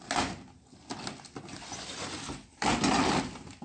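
Paper bag and plastic packaging rustling and crinkling as a boxed set of Christmas baubles is pulled out of the bag by hand. A short knock comes just after the start, and the loudest rustle comes near the end.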